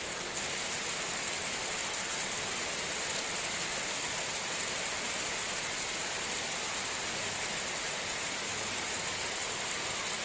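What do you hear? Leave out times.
Heavy rain falling steadily on dense tropical foliage, coconut palms and broad banana leaves, making an even, unbroken hiss.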